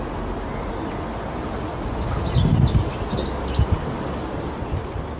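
Small birds chirping: short, high, downward-slurred notes, scattered at first and busiest about two and a half seconds in, over a low rumbling outdoor background noise.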